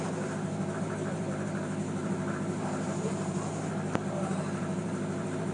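An engine aboard a fishing boat running with a steady, even hum. There is a single sharp click about three and a half seconds in.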